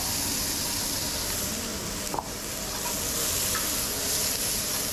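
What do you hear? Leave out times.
Meat, shrimp and vegetables sizzling on a teppanyaki flat-top griddle, a steady frying hiss.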